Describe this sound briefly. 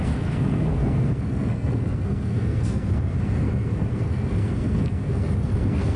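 Minibus engine and road noise droning inside the cabin while driving, the engine pitch stepping and rising as it pulls through the gears.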